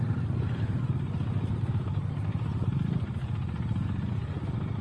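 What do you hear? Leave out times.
Motorcycle engine running steadily with an even, rapid beat.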